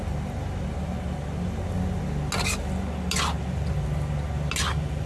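Metal spatula stirring and tossing glass-noodle stir-fry in a metal wok, with three sharp clanks of the spatula against the wok, the middle one the loudest. A steady low hum runs underneath.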